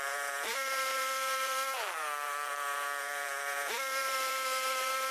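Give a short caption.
Woodland Mills HM126 bandsaw sawmill running, its engine and band blade cutting through a basswood burl with a loud steady whine. The pitch jumps and sags several times as the cut goes on, with a few sharp clicks.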